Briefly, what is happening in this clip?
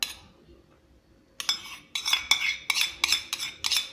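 Metal spoon clinking and scraping against a steel plate while mixing condensed milk into grated fresh coconut.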